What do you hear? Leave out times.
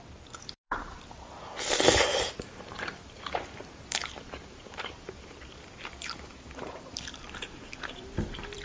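Close-miked mouth sounds of someone chewing and crunching crisp food.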